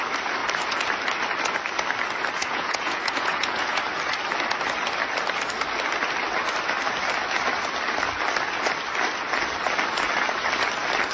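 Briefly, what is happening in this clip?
A large crowd applauding: dense, steady clapping that keeps up without a break, a long ovation.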